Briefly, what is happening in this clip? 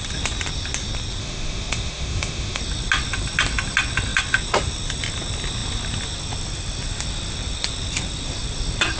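Wood campfire crackling.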